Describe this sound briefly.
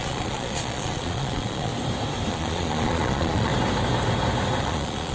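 Scania 113M 320 truck's 11-litre inline-six diesel running under a heavy load, heard from inside the cab.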